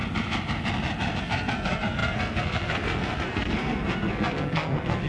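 Steam locomotive running toward the listener, with a fast, rhythmic chuffing and clatter of wheels on the rails.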